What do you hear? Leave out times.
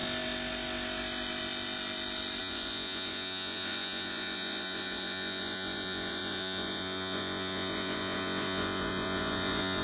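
CNC stone bridge saw with a diamond blade, running.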